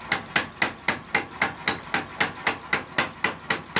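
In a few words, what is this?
power hammer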